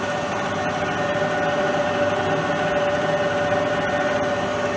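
Schaublin 52 milling machine running with its back gear engaged at 90 rpm: a steady gear whine over the motor's hum.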